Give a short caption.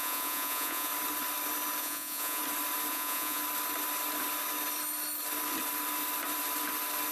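Table saw running with a steady motor whine, its blade ripping narrow strips off a wooden board in several passes, with short dips between cuts.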